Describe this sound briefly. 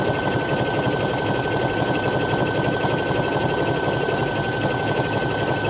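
Baby Lock embroidery machine stitching steadily at a fast, even rate, with a steady high whine underneath, as it sews the outline around an in-the-hoop pouch.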